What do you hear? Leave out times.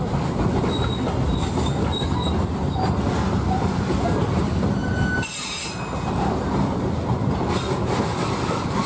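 A container freight train passing close by, its loaded flat wagons rumbling and clattering steadily over the rails. Brief faint high wheel squeals come in now and then.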